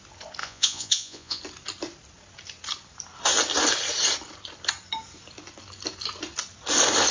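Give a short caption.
Close-up eating of rice noodles in broth: steady wet chewing clicks.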